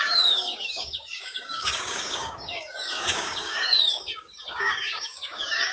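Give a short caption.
Birds chirping: a dense run of short, quick chirps, with a few louder calls standing out now and then.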